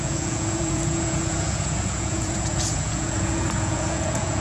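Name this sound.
background drone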